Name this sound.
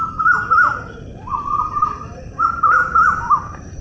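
parrot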